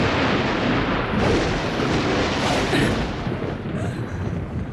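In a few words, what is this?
thunder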